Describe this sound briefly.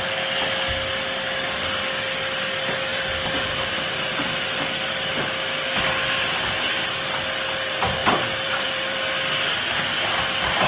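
Canister vacuum cleaner running steadily with a constant motor whine as its floor nozzle is worked over a tiled floor.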